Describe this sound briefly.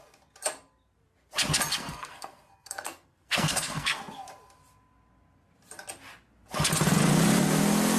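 Predator single-cylinder small engine being recoil pull-started: several hard yanks of the starter rope.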